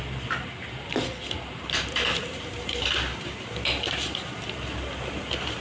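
Light, scattered taps and scratches of a ballpoint pen and paper being handled on a plastic board, the sharpest tap about a second in, over a low steady background hum.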